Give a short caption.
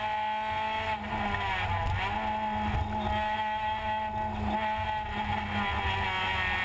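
Race car engine at high revs heard from inside its stripped cabin, holding a steady pitch that dips and comes back up a few times as the throttle is eased and reapplied through corners, over constant road and wind rumble.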